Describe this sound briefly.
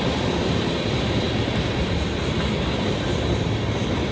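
A long train of black tank cars rolling past, with a steady rumble of wheels on the rails.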